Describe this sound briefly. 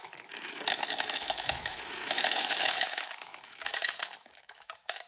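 Small beads poured slowly from a bowl onto a homemade marble machine, rattling down paper and popsicle-stick ramps and clattering into plastic cups.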